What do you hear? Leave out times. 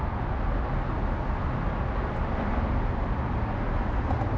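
Steady road traffic noise: passing cars and engines making a continuous rumble, with low engine hum rising and fading as vehicles go by.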